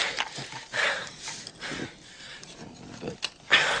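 A man's heavy, ragged breathing: a run of short gasping breaths, with the loudest one near the end.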